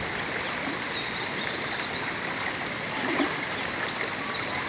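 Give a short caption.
Swollen, fast-flowing river rushing steadily past the bank.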